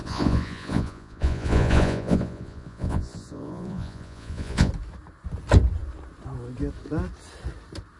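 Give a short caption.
Irregular knocks and bumps of a portable propane heater, a metal cabinet holding a gas bottle, being carried out through a doorway and set down.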